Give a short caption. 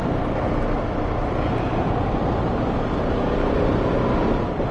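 Dual-sport motorcycle engine running steadily at road speed, heard from the rider's own Husqvarna under a heavy rush of wind noise on the helmet-mounted microphone.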